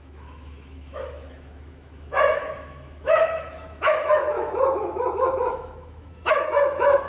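A dog barking and yelping in short calls. One longer, wavering call comes in the middle, and a quick run of four barks follows near the end.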